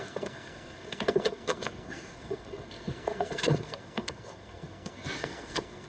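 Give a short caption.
Handling clicks and knocks of a round air filter element being lifted out of and set back into the plastic air box of a Citroën C15 engine. The knocks come scattered.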